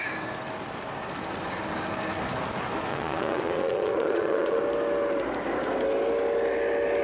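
An O-gauge model steam locomotive's onboard sound system blowing its chime whistle: two long blasts of about two seconds each, a short gap between them, over the steady rumble of model trains running on three-rail track.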